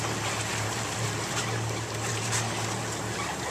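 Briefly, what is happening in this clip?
Wash of open water around a small boat with a steady low hum underneath.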